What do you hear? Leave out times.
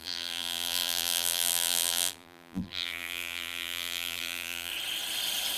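Two long hisses of pressurised spray forced through a golf-cart carburetor's main jet.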